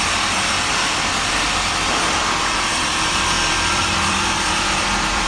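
Steady background noise of a factory floor: an even machine hum and hiss with no breaks.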